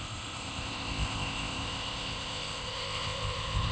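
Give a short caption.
Blade 230S V2 RC helicopter spooling up on the ground for takeoff: a steady motor-and-rotor whine that slowly rises in pitch and grows louder as the throttle comes up, over a low rushing noise.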